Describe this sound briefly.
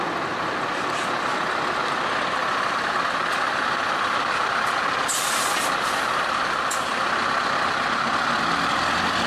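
Scania R580 truck's V8 diesel engine running as the truck drives along the road, getting louder as it comes near, over steady tyre and road noise.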